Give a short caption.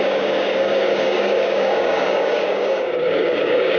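Radio-controlled Sherman tank model driving.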